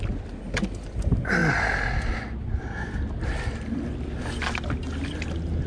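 Water splashing and sloshing against the side of a small fishing boat, with a louder rush of splashing about one and a half seconds in and scattered knocks and rattles from gear on the boat, as a hooked king salmon is brought alongside for the landing net.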